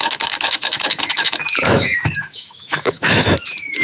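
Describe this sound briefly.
Hobby knife blade scraping rapidly back and forth over a copper track on a circuit board.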